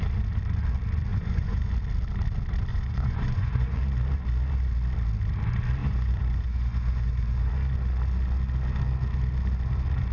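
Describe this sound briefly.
Small off-road vehicle's engine running steadily as it rides, a continuous low drone.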